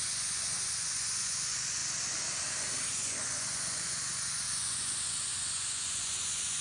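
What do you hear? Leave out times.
Compressed-air paint spray gun with a siphon-feed cup, spraying paint in one long trigger pull.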